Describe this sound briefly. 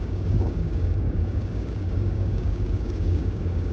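A car driving on rain-wet streets, heard from inside the cabin.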